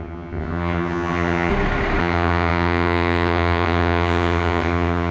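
London Overground Class 172 Turbostar diesel multiple unit passing close by as it runs into the platform. Its engine note is steady, over wheel and rail noise, and the sound swells about half a second in as the carriages draw level.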